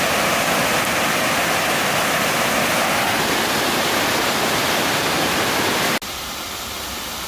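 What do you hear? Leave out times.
Rushing water of a mountain river and waterfalls.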